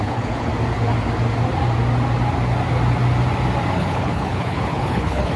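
Steady, loud vehicle rumble with a low hum underneath.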